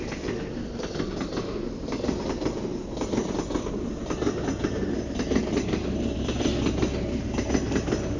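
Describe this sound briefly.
A train running on rails.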